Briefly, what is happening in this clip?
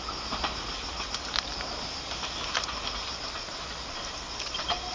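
Insects trilling with steady high-pitched tones amid the grass beside the track.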